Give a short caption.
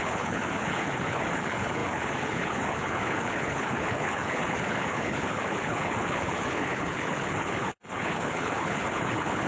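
Steady, loud running noise of a ship's MAN B&W auxiliary diesel generator engine filling the engine room, running during a performance test.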